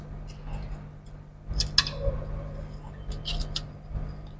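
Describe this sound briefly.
Scattered light clicks and ticks of small tools and parts being handled at a laptop repair bench, over a low steady hum.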